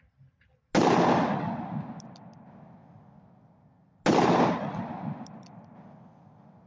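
Two shots from a stainless Charter Arms Bulldog 5-shot snub-nose revolver in .45 Colt, firing 225-grain semi-jacketed flat points, about three seconds apart. Each report is followed by a long echo that dies away over about two seconds.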